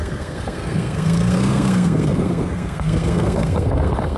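Porsche 911 GT3's 4.0-litre flat-six engine running at low speed, its pitch rising and falling once. There are several light knocks near the end.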